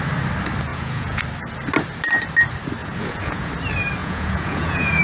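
Pliers working the metal spring clamp on a rubber oil return hose: a few sharp metallic clicks about two seconds in, over a low steady rumble. Faint high falling calls near the end.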